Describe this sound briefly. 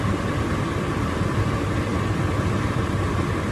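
Hotpoint tumble dryer running with its drum turning: a steady hum with a constant higher tone above it.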